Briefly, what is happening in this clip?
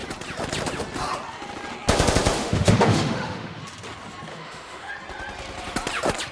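Bursts of automatic rifle fire.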